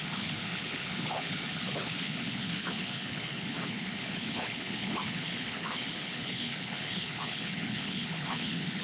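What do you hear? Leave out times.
Garden hose spraying a steady hiss of water.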